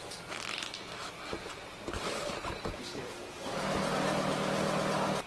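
Small clicks and rustling as an umbrella's metal ribs and fabric canopy are handled during a repair. Near the end a steady machine hum sets in for nearly two seconds and cuts off suddenly.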